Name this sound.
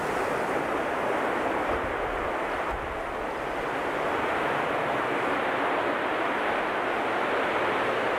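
jet engine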